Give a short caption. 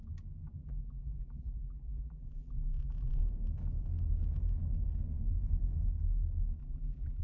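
Low road and engine rumble inside the cabin of a 2021 Audi A4 Avant driving. It eases off to a quieter stretch early on.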